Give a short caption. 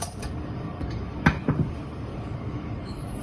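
Metal tongs and a spatula clinking against a ceramic bowl as a grilled eel fillet is laid on fried rice.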